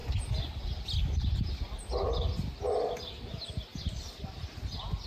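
Wind rumbling on the microphone, with small birds chirping repeatedly. A dog gives two short barks a little over two seconds in.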